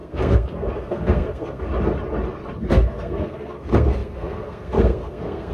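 Miele W1 front-loading washing machine drum turning a load of wet laundry, with a soft thud about once a second as the laundry drops.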